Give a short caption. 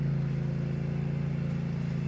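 Riding lawn tractor's small engine running steadily at an even speed, its pitch wavering only slightly.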